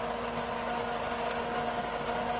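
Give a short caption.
Crawler tractor's diesel engine running steadily under load as it pulls a drainage plow through the soil: a continuous drone whose pitch wavers slightly a few times.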